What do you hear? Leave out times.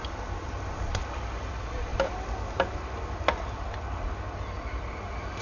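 Chicken shami kebabs frying in shallow hot oil in a pan, with scattered sharp pops and crackles over a steady low hum.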